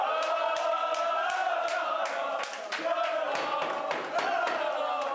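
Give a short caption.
A group of men shouting and chanting together in a small changing room, with rhythmic hand clapping throughout.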